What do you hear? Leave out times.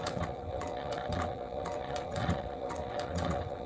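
Juki sewing machine stitching slowly through a bulky sleeve-cuff seam: a quiet, steady motor whine with irregular ticking from the needle mechanism.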